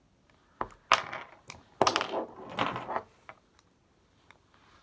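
Pliers clamping on a cast of lead jig heads and snapping the heads off the sprue: sharp clicks, then three short bursts of metallic clinking as the pieces break loose and knock together.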